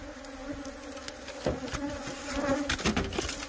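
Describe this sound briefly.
Loud, steady buzzing of a defensive colony of Africanized honey bees swarming around their nest in a vehicle tailgate, with scattered knocks and rustles of handling on top.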